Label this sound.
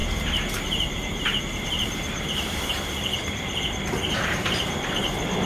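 insects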